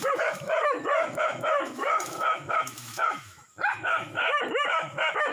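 Wild dogs barking and yelping in quick, repeated volleys, several barks a second, with a brief lull a little past halfway.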